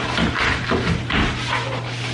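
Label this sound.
cupboard door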